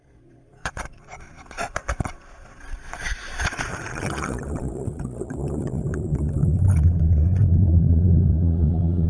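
A few sharp knocks, then a rush of water and bubbles as the camera in its waterproof housing goes under the lake's surface, settling into a loud, steady low underwater rumble.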